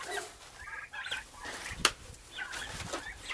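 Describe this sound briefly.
A flock of chickens clucking, many short overlapping calls going on steadily.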